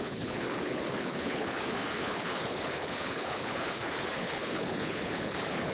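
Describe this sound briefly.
Zipline trolley running along the cable at speed: a steady high whine from the pulley wheels over the rush of wind on the microphone.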